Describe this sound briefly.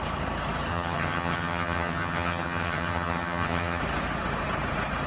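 Cummins diesel engine of a self-loading concrete mixer running steadily.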